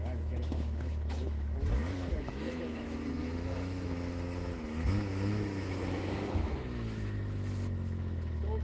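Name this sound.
snowmobile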